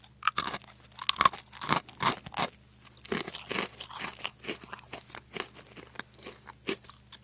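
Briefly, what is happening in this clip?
Close-up crunching and chewing of crispy fried samosa, with many sharp crackly bites one after another.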